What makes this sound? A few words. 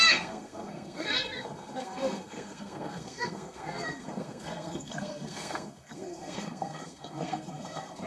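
animal call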